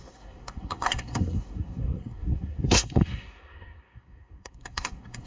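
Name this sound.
rifle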